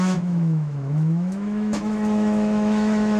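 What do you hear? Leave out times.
Race car engine heard from inside the cabin, running hard at high, nearly steady revs.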